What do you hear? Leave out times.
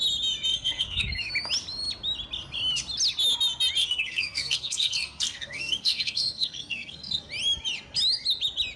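Female Oriental magpie-robin singing a loud, unbroken run of quick, sweeping whistled notes and chirps.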